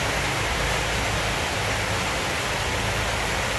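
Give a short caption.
Steady rushing hiss of background noise, even throughout, with no distinct events.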